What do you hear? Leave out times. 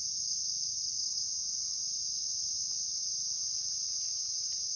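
Steady, high-pitched insect chorus.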